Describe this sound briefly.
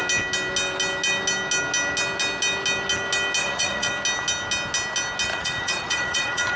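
Freight cars rolling past with wheel and rail noise, under the rapid, steady ringing of a level-crossing bell.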